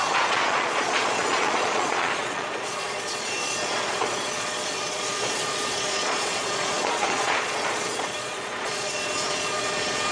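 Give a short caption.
Board infeed line and moulder of a wood-processing plant running.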